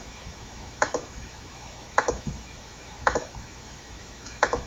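Computer mouse clicking: five short groups of one to three sharp clicks, about a second apart, with near silence between them.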